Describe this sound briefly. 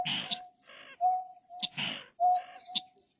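Recorded calls of greater painted-snipe and a rail, mixed as a bird-trapping lure.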